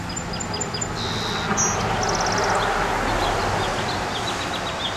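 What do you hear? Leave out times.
Outdoor background of a suburban yard.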